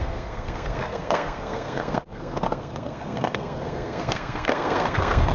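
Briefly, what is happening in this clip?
Skateboard wheels rolling on concrete, with sharp clacks of the board popping and landing and a grind along a concrete ledge.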